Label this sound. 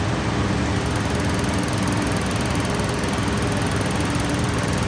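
background noise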